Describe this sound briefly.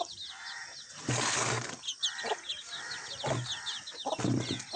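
A small flock of hens clucking and calling in short, scattered notes.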